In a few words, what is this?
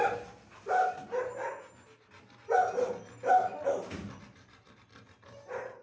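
dog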